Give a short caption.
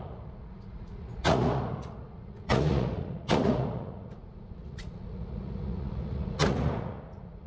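Gunshots echoing in an indoor shooting range.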